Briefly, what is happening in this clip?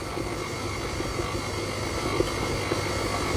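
Electric stand mixer running at its lowest speed, its flat beater turning through a stiff eggless dough of butter, sugar, flour and baking powder. A steady motor hum with a faint whine, growing slightly louder.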